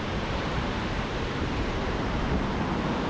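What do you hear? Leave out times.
Ocean surf washing up the sand in a steady rushing noise, with wind buffeting the microphone.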